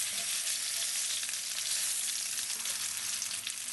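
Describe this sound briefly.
Zander pieces frying in oil in a pan: a steady sizzle and crackle.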